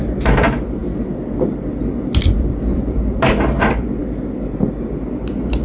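Folding pocket knives being picked up off a cutting mat one at a time, with a handful of short, light clacks and clinks as they are handled.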